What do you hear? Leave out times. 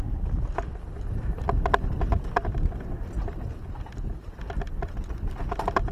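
Mountain bike rolling down a rough dirt and sand trail: a steady low rumble of tyres and wind on the microphone, with bursts of sharp clicks and rattles from the bike jolting over bumps.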